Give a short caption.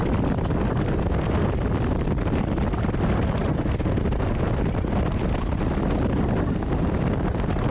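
Wind buffeting the microphone of a 2019 Can-Am Ryker Rally three-wheeler cruising at highway speed, with the machine's engine and road noise under it. Loud and steady.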